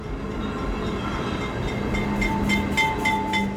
富岡機廠, Yangmei City - Train being tested
Train traveling back and forth to test
Zoom H6 MS +Rode NT4 ( Railway Factory 20140806-11)